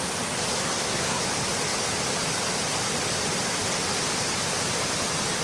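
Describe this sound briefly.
Wide river waterfall pouring over rock ledges: a loud, steady rush of falling water.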